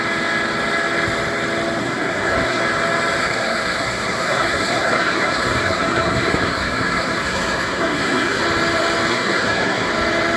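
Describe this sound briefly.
Boat travel lift's engine and hydraulics running, a steady machine hum with several held tones over a low rumble.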